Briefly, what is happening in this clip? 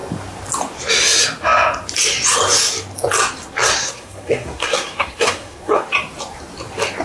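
Close-miked eating sounds: dense, irregular wet chewing, smacking and small crunches as a man eats spicy chicken feet and grilled shishamo.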